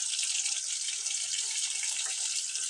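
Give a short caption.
Slices of pork luncheon meat sizzling in hot oil in a frying pan: a steady hiss with a constant scatter of small crackles and pops.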